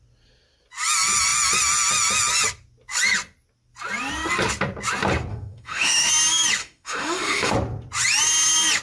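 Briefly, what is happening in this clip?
A hobby servo whines through an aluminium spur-gear train in repeated short bursts, rising and falling in pitch each time, as it swings a claw to clamp and lift a steel 1-2-3 block.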